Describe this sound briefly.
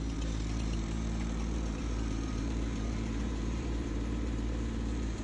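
Chainsaw running at full throttle through a felled log, its pitch dipping and recovering in the cut.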